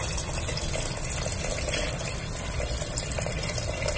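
Water pouring in a steady stream from a jug into an aluminium pressure cooker, splashing into the broth of the beef ribs as the pot is filled.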